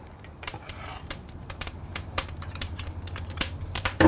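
Irregular sharp clicks and crackles at a hot kamado grill as glazed pork shanks are laid on the grate with metal tongs, with one louder knock near the end.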